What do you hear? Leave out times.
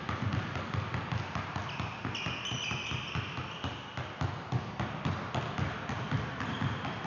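Basketball dribbled rapidly on a hardwood gym floor, with quick running footsteps and short sneaker squeaks.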